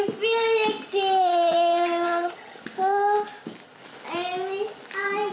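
A young girl singing in short phrases with no clear words, holding one note for over a second from about half a second in, with brief pauses between phrases.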